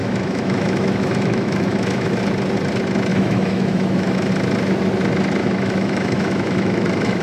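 Steady in-cab drive noise of a 2002 Jeep Wrangler TJ on a snow-covered road: engine and big mud-terrain tyres running together, with a constant low hum underneath.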